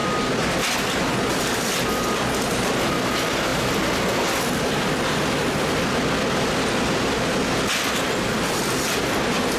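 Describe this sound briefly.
Two-ram scrap baler running under load as its ejection ram slowly pushes a finished cardboard bale out of the chamber: a steady, loud hydraulic drone with occasional sharp cracks and creaks.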